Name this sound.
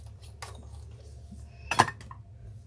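tabletop knock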